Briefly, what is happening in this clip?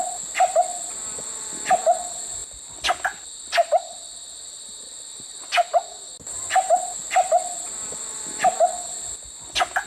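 A coucal calling in short notes, mostly in twos and threes with irregular pauses, over a steady high-pitched buzz of insects.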